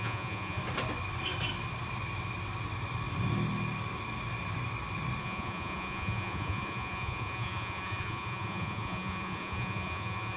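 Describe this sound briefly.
Steady mechanical hum over a low rumble.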